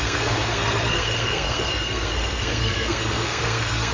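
R160 subway train running into an underground station platform as it slows: a loud, steady rumble of wheels and motors, with a faint high tone for about two seconds, starting a second in.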